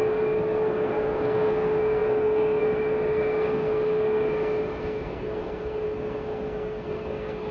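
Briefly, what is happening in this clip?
A departing Boeing 777's jet engines at climb thrust.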